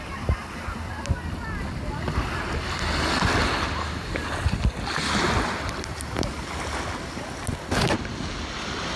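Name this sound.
waves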